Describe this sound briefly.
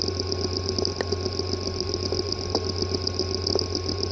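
Physically damaged hard drive running with a steady hum and a fast, continuous clicking buzz.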